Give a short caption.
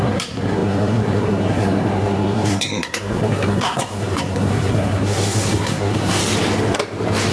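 A metal spoon scraping and clinking against a stainless steel mixing bowl as risotto is spooned out onto a plate, with a few sharp knocks, over a steady low hum.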